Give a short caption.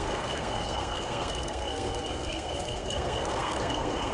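Steady night ambience of a chorus of night creatures, with a high trill pulsing at an even rate.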